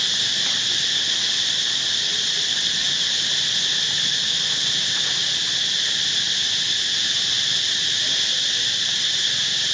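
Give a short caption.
A steady, unbroken high-pitched insect chorus droning without change, with a fainter lower band beneath it.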